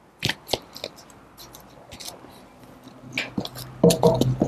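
Vinyl LP jackets in shrink-wrap being handled and set down in a record bin. There are a few light taps and clicks about half a second to a second in, then a busier run of clicks and plastic rustle near the end.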